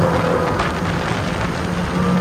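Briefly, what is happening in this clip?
A pack of motorcycles running at highway speed, engines droning steadily while some rise and fall in pitch as riders work the throttle, over a steady rush of wind.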